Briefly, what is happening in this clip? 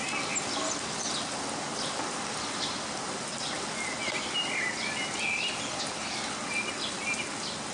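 Garden ambience: a steady background hum and hiss under scattered short chirps and calls of small birds, with a couple of faint clicks.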